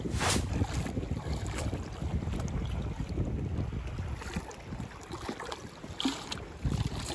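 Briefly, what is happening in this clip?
Wind buffeting the microphone over water splashing and sloshing around legs wading in shallow water.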